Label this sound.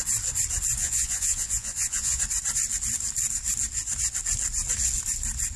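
hand saw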